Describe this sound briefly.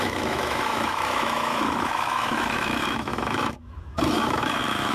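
Corded power tool cutting a hole in a Mitsubishi Montero Sport's sheet-metal front fender.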